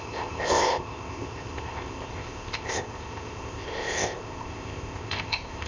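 A person slurping ramen noodles from a bowl in three short slurps, the loudest about half a second in, followed by a few small clicks near the end.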